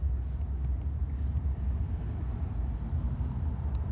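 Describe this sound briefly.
A steady low background rumble, with a few faint ticks of a stylus on a tablet screen as words are handwritten.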